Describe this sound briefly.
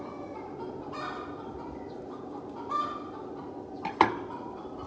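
Chickens clucking now and then in the background.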